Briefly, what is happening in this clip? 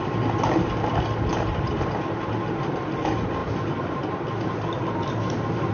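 Two Beyblade tops, Bloody Longinus and Cog Knight, spinning and whirring steadily while they grind against each other. A few sharp clicks come as they knock together.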